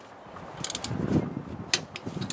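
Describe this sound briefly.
Socket ratchet wrench clicking in short runs on the wheel bolts of a car wheel, with metal clinks of the socket as the bolts are wound in and tightened.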